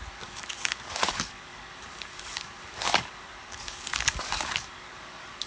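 Plastic pocket pages of a trading-card binder being turned and handled, giving a few short, soft crinkles and rustles of the sleeves.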